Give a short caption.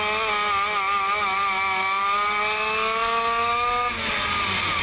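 Onboard sound of a Yamaha KT100 two-stroke kart engine racing.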